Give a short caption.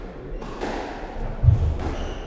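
Squash play heard on a neighbouring court, echoing around this court.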